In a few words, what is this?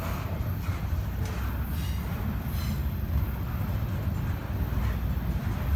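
freight train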